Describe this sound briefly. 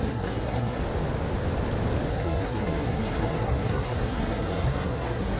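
Steady rushing of moving water, an even noise heaviest in the low end with no separate splashes.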